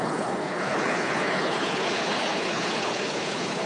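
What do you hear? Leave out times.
Ocean surf washing on a beach.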